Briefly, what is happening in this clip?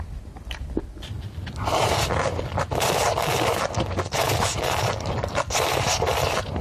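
Close-miked eating of yukgaejang cup noodles.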